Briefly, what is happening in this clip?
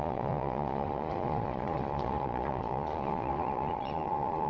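MTR C-Train metro train pulling out of the station and accelerating past into the tunnel.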